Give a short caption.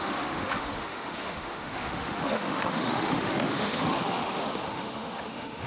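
Sea waves breaking and washing over a boulder shore.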